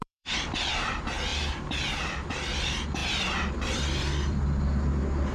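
Hand air pump inflating an inflatable tent's air beams: a regular series of short hissing strokes, about one and a half a second, that stop about four and a half seconds in. A low steady rumble sits underneath.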